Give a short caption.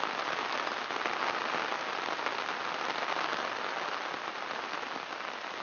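Heavy rain falling steadily on a flooded pond and puddled road, a dense even hiss of drops hitting water.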